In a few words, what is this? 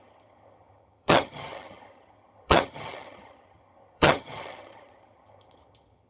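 pistol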